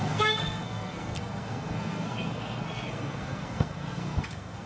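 Steady street-traffic rumble from passing vehicles. A brief pitched tone about half a second in, and a few light clicks and knocks later on.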